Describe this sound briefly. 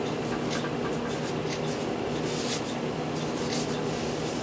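Terry-cloth towel rubbing over the rough surface of a concrete statue in repeated wiping strokes, clearing off sanding dust.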